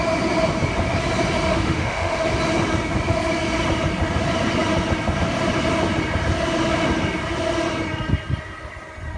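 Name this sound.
electric train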